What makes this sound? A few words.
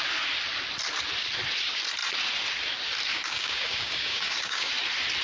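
skis on snow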